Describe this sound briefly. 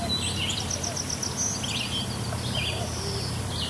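Several birds singing and calling from the shoreline: many short high chirps, with a few buzzy trills, over a low steady background rumble.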